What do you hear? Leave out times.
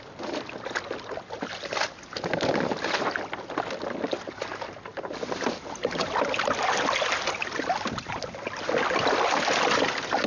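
Water sloshing and splashing against the hull of a Hobie Adventure Island sailing kayak under way, swelling and fading unevenly, with scattered small clicks and knocks.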